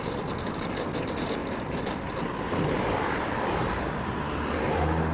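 Street traffic: steady road noise with a vehicle passing, louder in the second half, and a low engine hum near the end.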